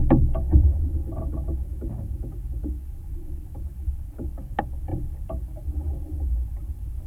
Vyzuonos, Lithuania, moaning tree
tree in a wind recorded with contact microphones